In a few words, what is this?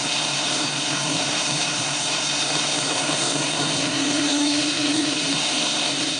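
engraving machine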